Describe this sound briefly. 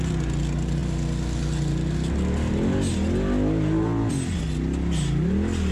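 Polaris RZR side-by-side's engine running steadily while driving on a trail.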